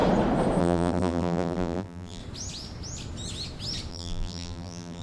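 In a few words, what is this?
ambient noise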